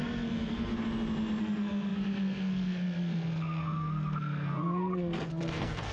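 Motorcycle engine running with its pitch falling steadily as the bike slows into a curve, then a wavering tyre squeal as the tyre skids, followed about five seconds in by a cluster of knocks and scraping as the motorcycle goes down.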